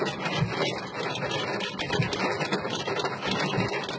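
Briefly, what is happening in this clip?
Rain falling steadily, a dense even hiss with fine crackle throughout.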